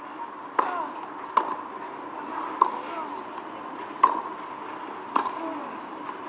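Tennis ball hits during a rally on a clay court: six sharp pops of racket on ball and ball on court, spaced about a second or so apart, over a faint crowd murmur.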